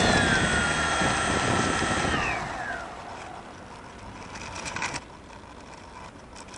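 Multirotor drone's electric motors spinning down after the throttle is cut: a whine of several tones holds briefly, then slides down in pitch and fades out about two and a half seconds in. A short click comes about four and a half seconds in.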